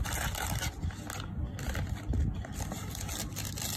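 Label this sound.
plastic packaging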